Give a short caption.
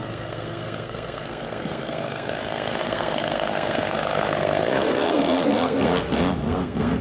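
Gas engine and propeller of a large radio-controlled aerobatic airplane in flight.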